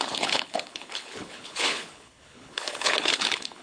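Clear plastic bag crinkling as a plastic model-kit sprue packed inside it is handled and shifted, in several bursts: one at the start, one around two seconds in, and a longer stretch near the end.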